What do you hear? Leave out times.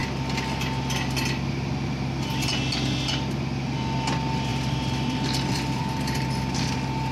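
Heavy diesel construction machine running steadily, with a whine that comes and goes and repeated metallic clanks and squeaks.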